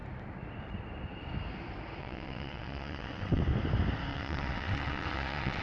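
Steady road and engine rumble of a moving vehicle, heard from inside, with a louder stretch of rumble a little past halfway.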